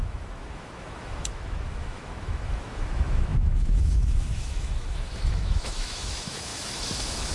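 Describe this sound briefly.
Wind buffeting the microphone in gusts.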